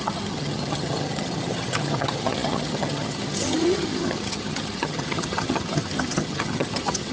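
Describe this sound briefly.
Rain pattering on a wet truck deck and the camera, a scatter of small ticks over a steady low hum.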